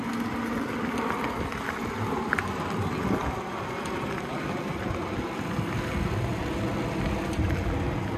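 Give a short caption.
A noisy bicycle being ridden over gravel: steady tyre rumble with scattered rattles and clicks from the bike.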